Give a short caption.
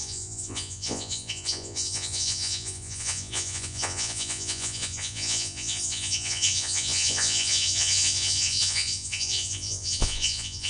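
Vegetable oil heating in a metal kadai.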